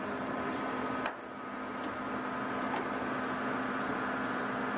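TOS SU125 large engine lathe running with its carriage power feed engaged, a steady mechanical hum and whine. A sharp clunk from a control lever comes about a second in, with lighter clicks later.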